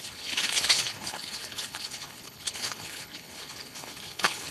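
Bark and wood being scraped and pried off a tree trunk by hand: dry crackling and scratching, loudest in the first second, then scattered small cracks with one sharp snap near the end.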